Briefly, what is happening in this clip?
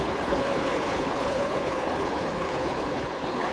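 Red electric commuter train (elektrichka) passing beneath a railway footbridge.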